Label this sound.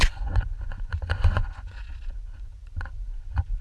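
skis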